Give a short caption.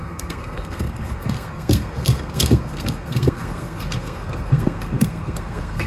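Bar clamps being fitted and tightened around a plastic veneer-press mould: clamp jaws sliding on their metal bars and screw handles turning, with scattered clicks and knocks and stretches of rubbing.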